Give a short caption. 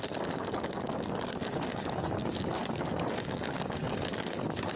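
Bicycle coasting over a loose gravel track: tyres crunching on the stones with constant small rattles and ticks, and wind rushing over the microphone.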